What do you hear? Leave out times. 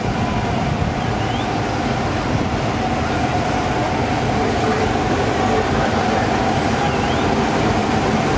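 A steady mechanical rumble with a constant whine running under it, the level holding even throughout.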